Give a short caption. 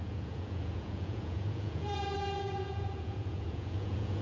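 Steady low rumble in a rail station concourse.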